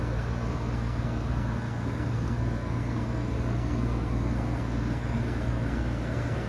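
Steady low hum under an even rush of noise, with no change in level.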